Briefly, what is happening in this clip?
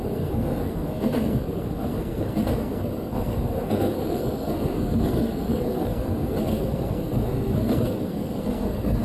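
Diesel railcar heard from inside the carriage while running at speed: a steady rumble of wheels on the rails with scattered clicks as the wheels cross rail joints.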